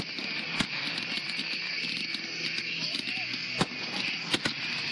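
Fireworks: about five sharp bangs of shells bursting, two of them in quick succession near the end, over a continuous hiss and crackle of sparking fountains.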